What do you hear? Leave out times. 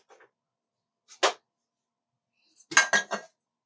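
Glass jars and their lids clinking and knocking as they are handled and set down: a few separate clinks.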